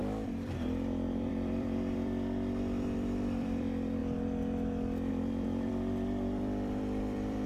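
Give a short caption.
Can-Am Outlander ATV engine running steadily while riding.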